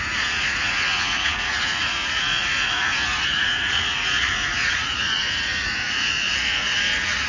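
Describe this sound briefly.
Cordless electric pet grooming clipper running steadily while trimming the hair on a dog's paw, a steady motor buzz whose pitch wavers slightly.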